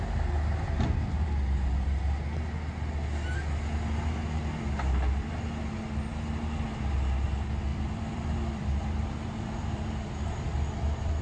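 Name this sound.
excavator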